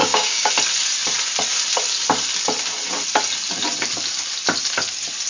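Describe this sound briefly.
Diced bacon sizzling in olive oil in a frying pan, about a minute into browning. A wooden spatula stirs the pieces, knocking and scraping against the pan many times at an uneven pace.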